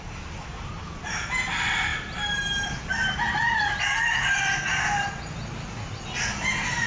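Rooster crowing: one long, drawn-out crow through the middle, and another starting near the end.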